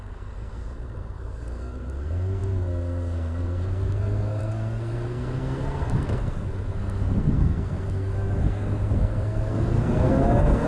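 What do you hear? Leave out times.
An inline-four sport bike accelerating hard through the gears. The engine note climbs and drops back at each upshift, three or so times.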